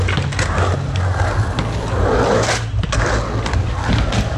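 Skateboard wheels rolling and carving across a concrete pool bowl: a steady low rumble with scattered sharp clacks, and a swell of noise about halfway through.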